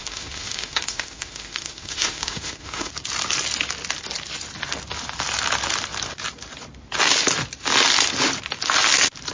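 Foam-bead slime squeezed and stretched by hand, the beads giving a fine crackling. About six and a half seconds in, it turns to loud bursts of crackling, about one a second, as the slime is kneaded.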